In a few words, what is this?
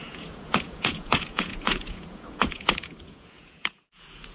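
hammer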